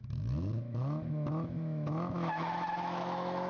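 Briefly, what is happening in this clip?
Flat-four sports car engine through an aftermarket exhaust, revving up hard and dropping back again and again as it is driven through the gears, with sharp pops between the pulls.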